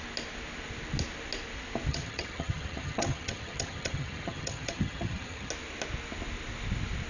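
Small push buttons on a TV motherboard tester clicking, pressed over and over, mostly in pairs about a third of a second apart, roughly one pair a second. The presses are stepping through the tester's settings to clear a solarized picture on the test panel.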